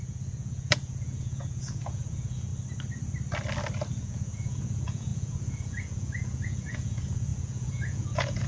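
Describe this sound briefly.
Steady high-pitched insect drone from the surrounding vegetation, over a low steady hum, with scattered sharp clicks and knocks from fishing tackle being handled.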